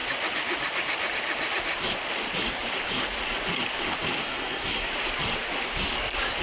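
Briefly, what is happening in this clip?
Leatherman multitool knife blade carving a notch into a grand fir stick: repeated short cutting and scraping strokes on the wood over a steady rushing background.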